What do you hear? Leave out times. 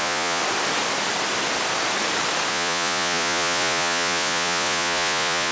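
Steady rush of falling water from a waterfall or stream, slowly growing a little louder.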